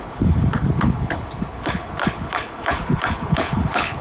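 Hammer blows driving a nail through a wooden birdhouse into a tree trunk: about ten sharp, evenly paced strikes, roughly three a second, beginning just under a second in.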